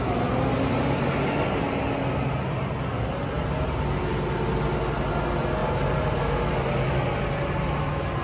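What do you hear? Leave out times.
Large modern diesel tractors, including New Holland and Valtra models, running steadily as they drive slowly past in a line, their engine hum mixed with tyre noise on a wet road.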